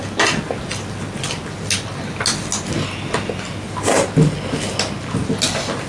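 Eating sounds from a meal eaten by hand: light, irregular clicks and smacks of chewing and of fingers working rice on plates, one or two a second.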